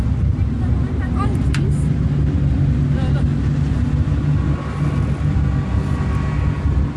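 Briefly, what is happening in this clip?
A sailing yacht's inboard engine running with a steady low hum.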